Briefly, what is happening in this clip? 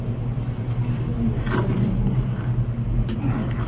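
Metal slotted spatula stirring soup in a metal wok, with a few sharp clinks of metal on metal over a steady low hum.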